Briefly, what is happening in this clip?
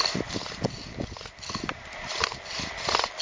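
Bow drill friction fire: a willow spindle spun by a nylon-corded bow grinds into a willow hearth board, a rasping wood-on-wood rub in a fast, steady rhythm of back-and-forth strokes.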